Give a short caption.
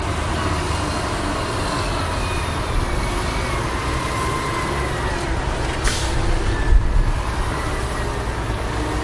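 Heavy diesel earthmoving machinery running, such as a wheel loader or dump trucks: a steady engine drone whose pitch rises and falls as the engines rev under load.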